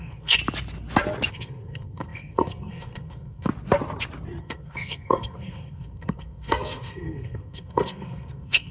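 Tennis rally on a hard court: sharp pops of racquets striking the ball, one about every second and a half, with quieter ball bounces in between.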